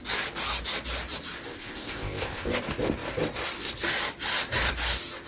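Cloth rubbed quickly back and forth over cardstock to press a freshly glued piece down, a run of short swishing strokes at about three or four a second.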